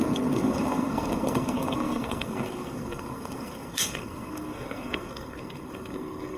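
Freshly boiled water poured from an electric kettle into a glass mug over a tea bag: a faint trickle that slowly fades, with one sharp click about three and a half seconds in.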